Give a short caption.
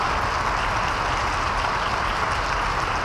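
Concert audience applauding to welcome the soloist onto the stage.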